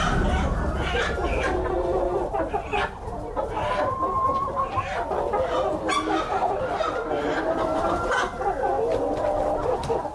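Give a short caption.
A flock of chickens, hens and roosters together, clucking throughout.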